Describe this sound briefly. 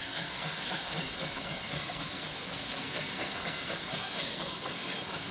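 Ex-GWR 57xx pannier tank steam locomotive working a train.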